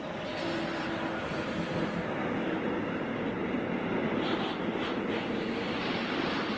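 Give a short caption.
Electric freight locomotive hauling a container train past at speed.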